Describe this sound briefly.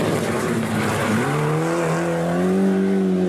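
Rally car engine pulling hard at high revs.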